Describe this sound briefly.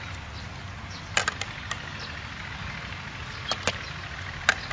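Metal ladle stirring cabbage and fish in a steel pot, giving a handful of sharp, irregular clinks against the pot, over a steady low rumble.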